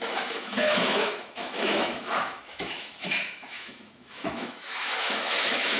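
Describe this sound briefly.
Cardboard box being opened and its contents handled: irregular rustling, scraping and knocks of cardboard and paper.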